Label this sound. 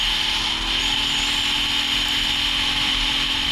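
motorcycle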